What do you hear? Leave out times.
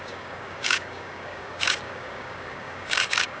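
Camera shutters clicking, about fifteen single shots and quick pairs at irregular intervals, over a steady background drone.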